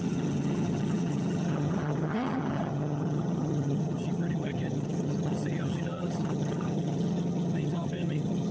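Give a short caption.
Twin-turbo Coyote 5.0 V8 of a 2014 Mustang idling steadily.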